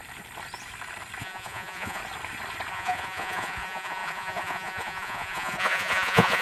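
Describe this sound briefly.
Whole battered chickens deep-frying in hot oil in a large iron wok, the oil sizzling and bubbling.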